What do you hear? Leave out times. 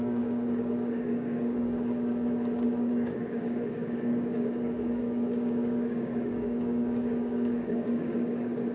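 Grizzly G0765 mini-lathe spindle running with a steady motor and gear hum, while a rag is pressed against the spinning chuck as a brake to put a cutting-like load on the spindle.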